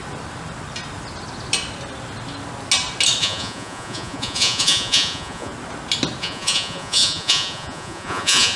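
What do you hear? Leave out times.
Irregular metallic clinks and taps of hand tools and hardware against the steel tank and reactor fittings as the fasteners are tightened down.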